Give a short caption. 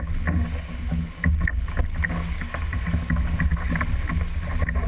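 Whitewater rapid rushing around a rowed raft, with a heavy low rumble on the microphone and frequent sharp clicks and splashes throughout.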